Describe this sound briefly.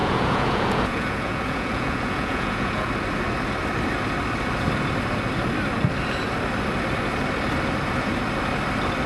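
Fire engine's engine and pump running steadily, a constant drone with a thin, steady whine above it, with voices faint in the background.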